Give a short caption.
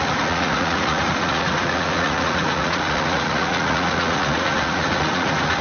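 CLAAS Crop Tiger 30 Terra Trac combine harvester running at steady working speed while its unloading auger discharges threshed paddy grain into a trolley: a loud, continuous mechanical din that holds even throughout.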